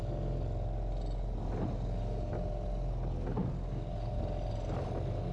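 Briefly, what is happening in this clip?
Outboard motor of a small open fishing boat running steadily at slow trolling speed, with a few faint knocks now and then.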